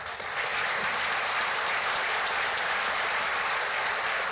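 Audience applauding: sustained clapping that starts at once and holds steady.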